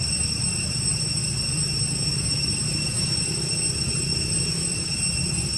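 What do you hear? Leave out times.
A steady, unbroken high-pitched insect drone with overtones over a constant low rumble.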